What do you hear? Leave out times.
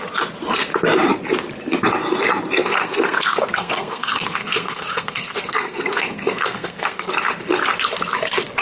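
Close-miked eating sounds: wet chewing of kimchi and the crackle of cooked shrimp shells being peeled by hand.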